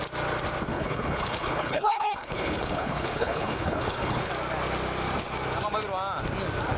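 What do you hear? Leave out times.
Racing horses' hooves clattering on a paved road as rekla sulky carts pass, under loud voices.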